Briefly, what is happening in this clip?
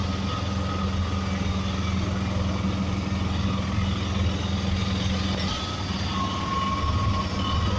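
Auto-rickshaw's small engine running steadily under way, with road and wind noise, heard from inside the open cab.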